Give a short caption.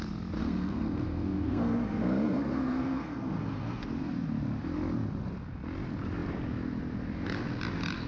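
Motocross dirt bike engine under a rider at race pace, the revs rising and falling repeatedly as it accelerates and backs off through the track's straights and turns.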